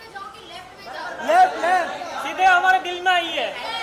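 Speech only: a woman talking in a lively voice, with the chatter of other voices behind her.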